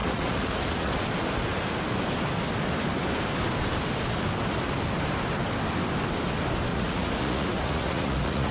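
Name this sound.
river rapids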